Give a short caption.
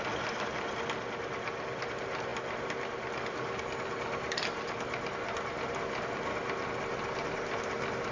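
Vertical knee mill running.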